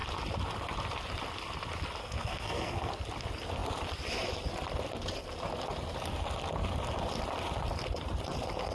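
Wind buffeting the microphone: an uneven, gusty low rumble, with scattered light clicks and rustles over it.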